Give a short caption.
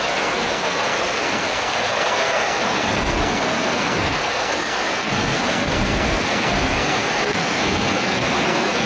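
Heavy tropical-storm rain falling in a steady, dense hiss.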